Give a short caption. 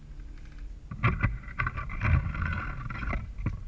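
Branches, twigs and dry leaves rustling and crackling as someone pushes on foot through dense saplings, in two bouts.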